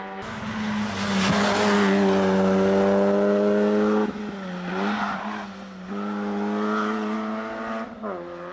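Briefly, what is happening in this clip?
Rally car engine at full throttle on a tarmac stage, the revs climbing and dropping sharply through gear changes.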